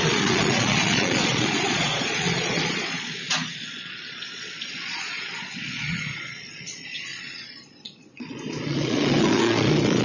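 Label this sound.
traffic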